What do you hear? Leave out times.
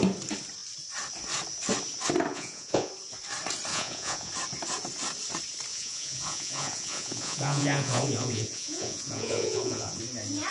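A knife slicing thin rounds off a raw banana stem, the slices dropping into a basin of salted water: a run of short cuts at irregular intervals. Crickets chirp steadily behind.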